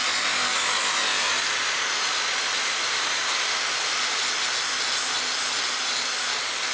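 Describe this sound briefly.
Angle grinder with a toothed hoof-trimming disc running and cutting into a cow's hoof horn.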